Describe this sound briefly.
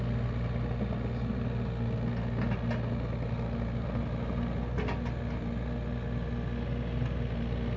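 Takeuchi TB28FR mini excavator's diesel engine running steadily while the machine slews and digs.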